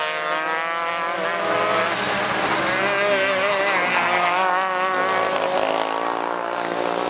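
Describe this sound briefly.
Several 125cc outlaw kart two-stroke engines racing. Their pitch rises and falls as they rev out on the straights and back off for the turns.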